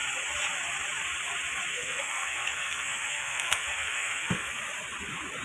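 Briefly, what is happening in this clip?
Steady background hiss.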